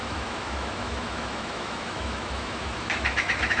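Steady low room hiss, then near the end a quick run of about ten light clicks and taps from a spoon and small plastic food containers being handled while toppings go onto a bowl of chili.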